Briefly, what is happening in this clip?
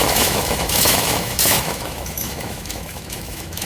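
Wire shopping cart rattling as it is pushed across a hard store floor.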